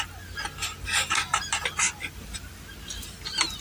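Low steady hum inside a stationary car, with a few scattered light clicks and ticks; the sharpest comes about a third of the way in and another near the end.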